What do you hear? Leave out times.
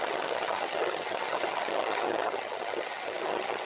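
Ocean surf breaking and washing over lava rocks at the shore: a steady wash of noise that swells and eases slightly.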